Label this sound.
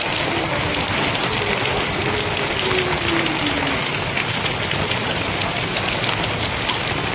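rain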